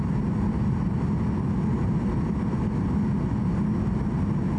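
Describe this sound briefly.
Cabin noise inside a Boeing 737-800 on final approach: the steady roar of its CFM56 turbofan engines and the airflow over the fuselage, with a constant low hum running under it.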